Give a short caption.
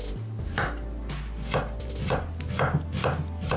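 Chef's knife slicing a firm salt-pickled cucumber (oiji) into thin rounds on a wooden cutting board.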